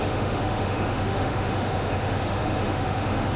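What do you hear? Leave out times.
Mizushima Rinkai Railway MRT300 diesel railcar's engine running at a steady, unchanging pitch, a low hum with a clear mid-pitched tone over it.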